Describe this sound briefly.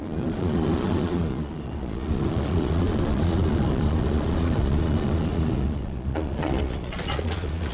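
Autocar ACX garbage truck with a Curotto Can arm.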